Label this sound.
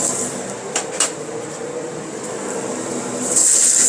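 wok sizzle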